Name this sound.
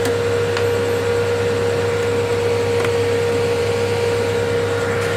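hum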